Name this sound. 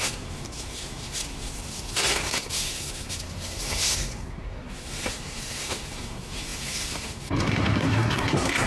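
plastic bag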